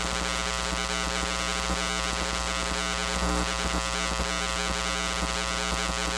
INTERFERENCE, LOST SIGNAL, STATIC 02
Static produced from pointing a vintage dynamic microphone to a laptop's AC adapter while plugged to the mains.
Microphone: AIWA DM-65
SESFX ID: 645319.
fuzz, noise, static